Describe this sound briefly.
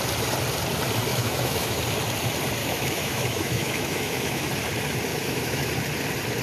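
Mountain stream rushing over rocks and spilling in small cascades into a shallow pool: a steady, even rush of water.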